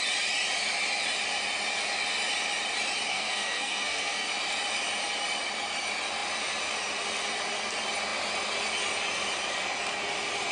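Steady hissing noise of a Taiwan Railway EMU3000 train rolling slowly into the station.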